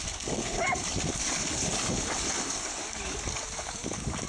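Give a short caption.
Dogs running and splashing through shallow seawater.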